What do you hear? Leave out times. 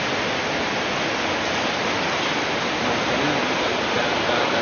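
Heavy rain falling hard on corrugated metal roofs, a dense, even hiss that holds steady throughout.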